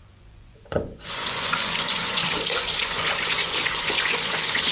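Single-lever bathroom mixer tap turned on: a short knock about half a second in, then water running steadily from the faucet into the sink basin.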